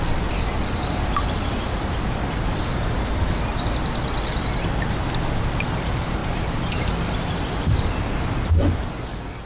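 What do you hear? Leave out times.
Spinning reel cranked slowly during a lure retrieve from a plastic kayak: a faint steady sound with light scattered ticks.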